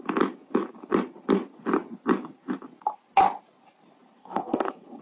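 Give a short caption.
Big bites into a lump of white chalk and crunchy chewing.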